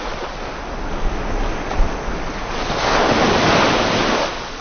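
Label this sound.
ocean waves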